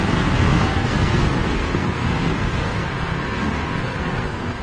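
Steady wind rush buffeting the microphone, mixed with road noise, from a Vespa scooter riding at speed on a highway.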